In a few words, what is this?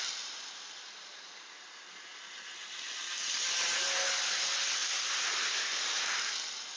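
toy train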